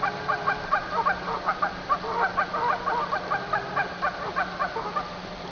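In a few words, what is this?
goose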